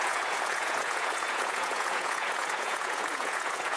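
Large stadium crowd applauding, a steady dense clatter of many hands clapping.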